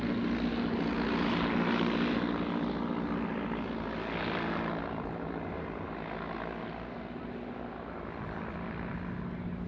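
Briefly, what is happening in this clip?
Piston engines and propellers of de Havilland Tiger Moth biplanes, the Gipsy Major four-cylinder inline engines running as the aircraft fly past, their overlapping notes shifting in pitch.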